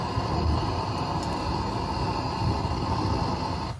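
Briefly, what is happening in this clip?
A Petromax 827 mini kerosene pressure lantern being lit: sharp clicks of a lighter.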